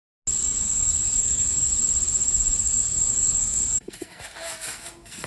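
Alarm clock ringing: a steady, high-pitched bell trill that starts about half a second in and cuts off suddenly about four seconds in, followed by faint room sound with small clicks and rustles.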